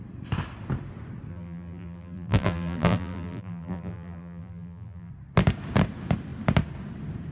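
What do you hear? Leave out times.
A display of aerial firework shells, 1- to 4-inch, bursting in about six volleys of sharp bangs, some single and most in quick clusters of several reports. Between the volleys come softer hissing swells that fade away, over a low rumble.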